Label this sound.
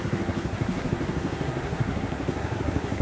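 engine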